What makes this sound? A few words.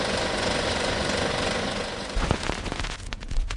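record player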